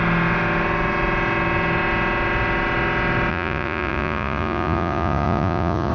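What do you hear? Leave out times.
CNC milling machine cutting a steel crankshaft.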